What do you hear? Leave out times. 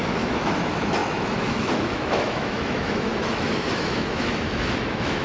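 Vintage subway train of BMT Triplex D-Type cars pulling out of the station into the tunnel: a steady, loud running noise from the rails, with scattered sharp clicks.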